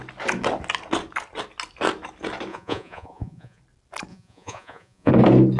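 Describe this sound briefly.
Close-miked chewing and crunching of pork ribs in gravy.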